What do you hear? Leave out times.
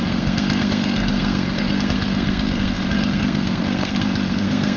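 Gas chainsaw running steadily while cutting limbs.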